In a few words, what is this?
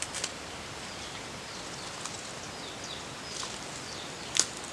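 birds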